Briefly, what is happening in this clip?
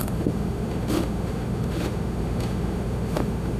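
Crunching and chewing of popcorn with a hard, candy-like coating of honey, butter and cinnamon red-hot candies.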